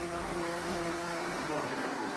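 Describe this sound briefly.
Electric pressure washer running steadily with a constant hum, its water jet spraying onto a silk screen to wash out the unexposed emulsion.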